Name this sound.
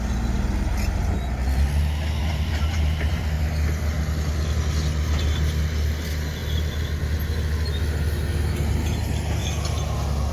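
diesel engine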